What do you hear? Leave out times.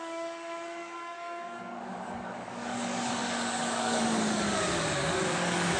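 Hill-climb race cars at full throttle, one after another, each engine revving up hard and stepping back down at gear changes as the car climbs through the bends. About four passes follow each other, with a brief dip between cars.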